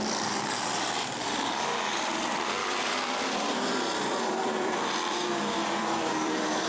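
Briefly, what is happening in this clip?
Drag boat engine running loudly, its pitch drifting up and down.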